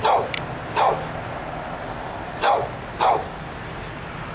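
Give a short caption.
A dog barking loudly and persistently.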